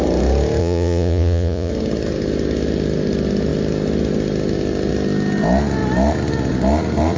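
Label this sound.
leaf blower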